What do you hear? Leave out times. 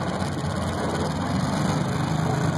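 Demolition derby cars' engines running and revving as they drive around a dirt arena. The engines give a steady drone that swells and dips a few times.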